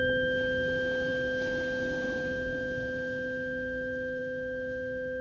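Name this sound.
tuning fork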